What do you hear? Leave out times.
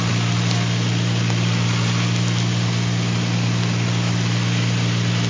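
Light sightseeing aircraft's piston engine and propeller droning steadily, heard from inside the cabin, with a constant rush of air noise over it.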